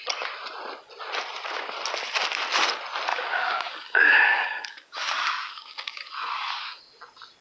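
Footsteps and rustling in dry leaf litter on a forest floor, mixed with handling noise from a handheld camera, in uneven bursts with a louder rustle about halfway through.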